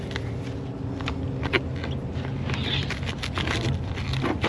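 Serrated fillet knife sawing through a grouper's collar at the throat: a faint, irregular crackle of small crunching and tearing snaps as the blade cuts through bone and skin.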